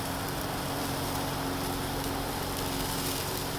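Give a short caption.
Chicken souvlaki skewers sizzling on a hot grill: a steady hiss with many small crackles.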